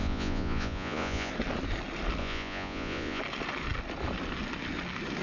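Mountain bike rolling fast down a dry dirt singletrack: tyres running over loose dirt and small stones, with short knocks and rattles from the bike over bumps and a low rumble of wind on the microphone.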